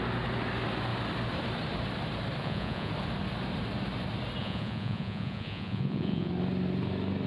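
Komatsu PC130F excavator's diesel engine running hard as the machine travels on its tracks. The engine note sags briefly about five seconds in, then climbs back up.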